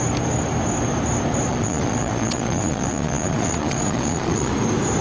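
Crickets chirping in a steady, high, pulsing trill, with a few faint clicks.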